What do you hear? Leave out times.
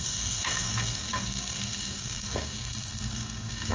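Hash brown patties sizzling as they fry in a small rectangular tamagoyaki pan, with light clicks of wooden chopsticks against the pan as the patties are placed and turned.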